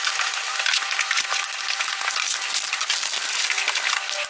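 Chef's knife cutting thin flanken-cut beef short ribs into chunks on a cutting board: an irregular run of sharp clicks and taps of the blade on the board, several a second.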